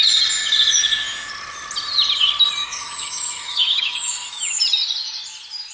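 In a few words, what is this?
bird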